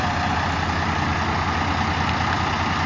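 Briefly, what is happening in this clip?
Engine of a heavy 6x6 military tractor running steadily with a deep, even hum.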